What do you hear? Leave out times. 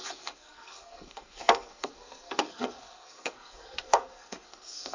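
Scattered clicks, knocks and rubbing from a handheld phone being handled, with fingers brushing close to the microphone.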